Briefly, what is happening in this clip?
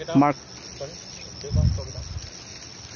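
Insects in the grass chirping with a faint, high, evenly pulsed trill that runs on steadily.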